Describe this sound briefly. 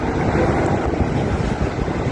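Wind buffeting the microphone in a steady loud rumble, with bits of crew voices coming through at times.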